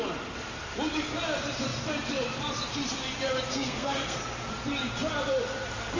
A small group of protesters stands against masks and COVID-19 vaccines mandates.
Using conspiracy theory rhetoric, a man with a megaphone shares his views on mandates.